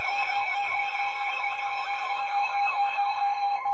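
Several NOAA weather alert radios sounding their alarms together for a tornado warning. Steady alert tones run under a repeating rising-and-falling siren sweep, about three sweeps a second. The sweep stops shortly before the end, leaving one steady tone.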